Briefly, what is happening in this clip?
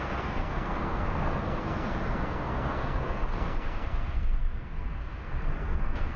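Road traffic passing.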